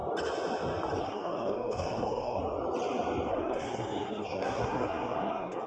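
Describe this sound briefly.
Badminton rally.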